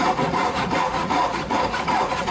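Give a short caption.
Brass-backed backsaw cutting down a line in a wooden baluster by hand, a steady run of back-and-forth rasping strokes.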